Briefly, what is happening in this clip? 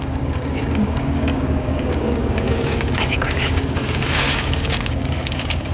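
Paper wrapper rustling and crinkling in short, scattered bursts as a pecan pie is handled, over a steady low hum inside a vehicle cab.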